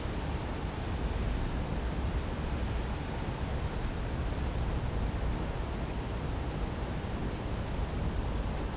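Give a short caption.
Steady, even hiss of outdoor night ambience, with no distinct thunderclap.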